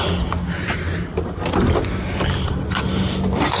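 Car bonnet release being worked: one sharp clack about halfway through as the latch pops, with lighter knocks and handling around it over a steady low hum.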